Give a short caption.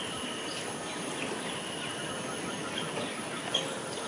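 Congo rainforest ambience: a steady high insect buzz and trilling, with scattered bird chirps.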